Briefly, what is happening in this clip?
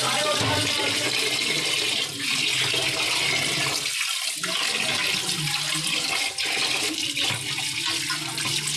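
Tap water running hard into a steel pot of raw rice as the rice is washed by hand.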